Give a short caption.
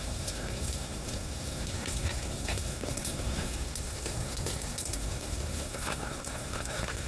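Wood fire crackling, with scattered sharp pops over a low steady hiss.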